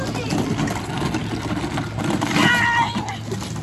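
Young children's voices: a high-pitched wordless call from a child about two and a half seconds in, over the low rolling rumble of pedal-tractor wheels on wet concrete.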